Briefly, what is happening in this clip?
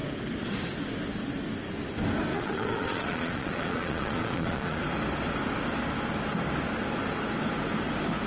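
Steady city traffic noise with a Mercedes-Benz Atego fire engine's diesel engine running.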